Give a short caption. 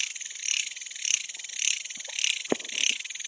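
Katydid (long-horned grasshopper) singing.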